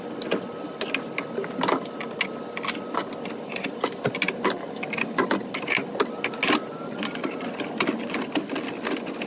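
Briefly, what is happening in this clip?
A cordless drill-driver runs in four short bursts, each rising in pitch as it spins up, driving screws into the vinyl railing brackets.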